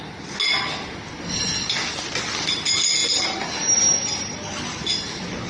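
Metal frame tubes of a baby playard clinking and tapping against one another as they are handled, with one sharp ringing clink about half a second in and several lighter clinks after it.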